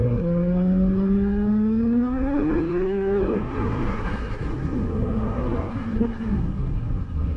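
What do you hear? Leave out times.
Sportbike engine accelerating hard through the gears, its revs climbing and dropping back at each upshift.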